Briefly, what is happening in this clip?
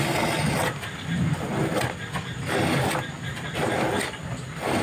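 Milk squirting from a cow's teats into a bucket of frothy milk during hand milking.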